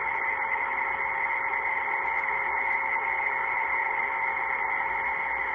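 Steady, muffled hiss with a faint constant hum underneath, unchanging throughout, typical of the noisy audio track of a bus surveillance camera.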